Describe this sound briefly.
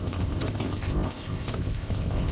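Kayak being paddled on calm water, with scattered light clicks and knocks, under a low rumble of wind on the microphone.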